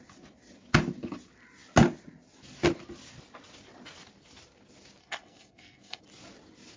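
Kitchen handling noises: several sharp knocks and taps, the loudest about a half and one and a half seconds in, with quieter ones spread through the rest.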